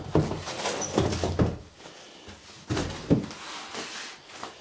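A bubble-wrapped folding solar panel being lifted out of its cardboard box: several dull knocks and thumps against the carton and foam packing, with rustling of the wrapping between them.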